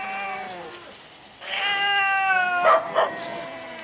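Domestic cat yowling: two long drawn-out meows, the second louder, each sliding down in pitch.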